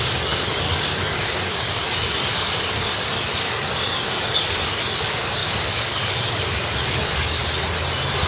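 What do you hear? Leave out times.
A huge flock of blackbirds roosting in trees, countless birds chattering and squealing at once in a dense, steady din.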